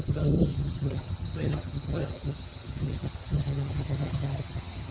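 An insect chirping in a steady pulsed trill, about seven high chirps a second, pausing briefly twice. Low knocks and rustle sound underneath.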